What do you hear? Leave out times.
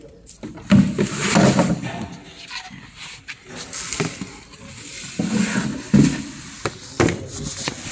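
Glass colour sorting machine running.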